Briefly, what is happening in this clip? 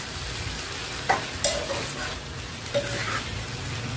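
Pansit canton noodles and vegetables sizzling steadily in a frying pan as they are tossed with a spatula, with a few sharp clicks of the spatula against the pan.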